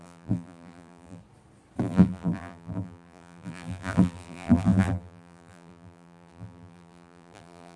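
Knocks and scrapes on the cardboard of a box as a cat paws and bats a small ball against its side, coming in short bursts, the loudest near the middle.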